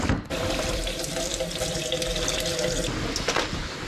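Water running from a tap into a stainless steel sink, a steady splash. There is a knock right at the start and a short sharp click about three and a half seconds in.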